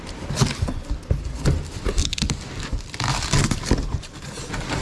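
Cardboard box being opened by hand: the flaps are pulled and folded back, with irregular rustling, crinkling and small knocks as the contents are shifted.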